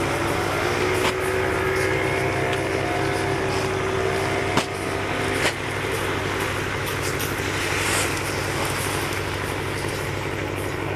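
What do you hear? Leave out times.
Cargo landing craft's engines running steadily while beached with its ramp down, a constant low hum.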